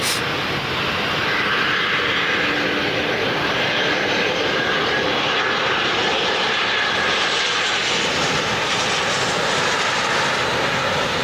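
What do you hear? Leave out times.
Jet engine noise of a British Airways Embraer E190's twin turbofans as the airliner comes in to land and rolls out on the runway, a steady loud rushing.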